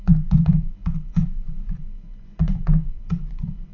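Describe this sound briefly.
Typing on a computer keyboard: a fast run of key clicks.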